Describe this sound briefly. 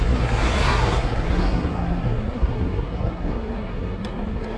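Wind buffeting a GoPro's microphone while riding a bicycle, a steady low rumble and rush of air.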